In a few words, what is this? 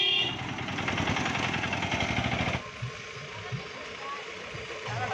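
vehicles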